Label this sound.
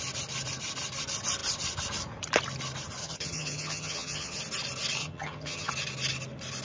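sandpaper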